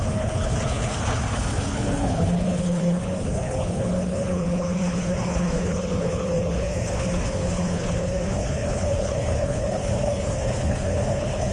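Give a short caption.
FPV quadcopter's four EMAX RSII 2206 2700KV brushless motors and propellers whining in flight, the pitch shifting up and down with the throttle, over a steady low rumble.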